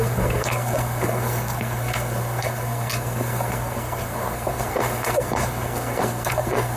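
A person chewing and biting food close to the microphone: soft mouth sounds with scattered small clicks, coming thicker in the last few seconds.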